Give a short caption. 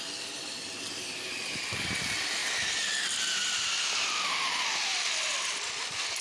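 Zip-line trolley pulleys running along the steel cable as a rider comes in.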